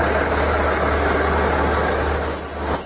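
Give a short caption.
Three-car KiHa 48/KiHa 40 diesel railcar train moving slowly through a station: a deep diesel rumble with thin, high-pitched metallic squeals from the running gear.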